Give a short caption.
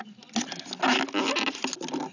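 Handling noise right on a phone's microphone: fingers rubbing, scraping and knocking against the phone and the model plane's cockpit in a string of irregular bursts as the phone is fitted in.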